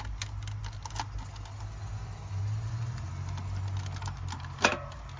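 Plastic clicks and rattles as a dashboard climate control panel and its wiring connector are worked loose by hand, with one sharp click about four and a half seconds in. Under them runs a steady low hum.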